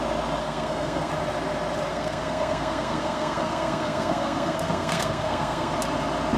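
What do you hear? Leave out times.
Replacement draft inducer motor of a 2008 Goodman two-stage gas furnace running steadily with a steady whine and low hum, during the furnace's start-up sequence before the burners light.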